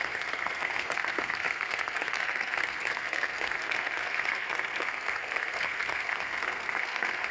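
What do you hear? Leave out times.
Audience applauding: dense, steady clapping from many hands that keeps up without a break.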